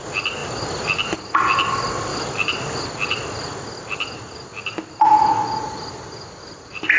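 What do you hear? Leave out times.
Night ambience of frogs and insects.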